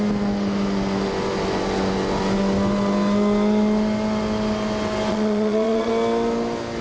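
Supercharged car engine pulling under throttle, heard from inside the cabin, its steady note rising and falling a little, with two brief dips in level where the throttle eases.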